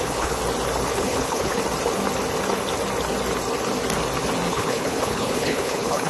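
Flour-coated chicken pieces deep-frying in hot oil, a steady sizzle and bubbling, with a few faint clicks. The pieces are golden brown and nearly done.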